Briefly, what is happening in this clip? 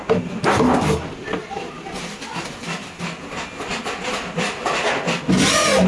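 Cordless drill driving screws through a steel drawer slide into a plywood drawer side.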